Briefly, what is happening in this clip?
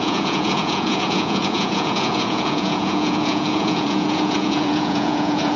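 John Deere W70 combine harvester with its 100 hp engine running steadily under load while harvesting rice: a continuous mechanical drone with a steady hum.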